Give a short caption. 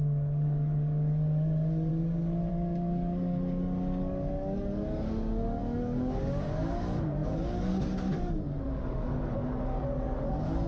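Toyota JZX100 drift car heard from inside the cabin: the engine revving up and down over and over as the car is held in a drift, with tyres skidding and squealing.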